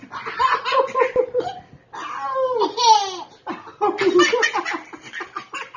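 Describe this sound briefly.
Toddler laughing hard in repeated fits of short bursts.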